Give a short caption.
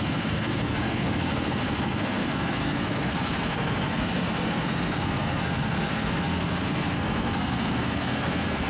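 Band sawmill running steadily, its band blade cutting lengthwise through a teak log.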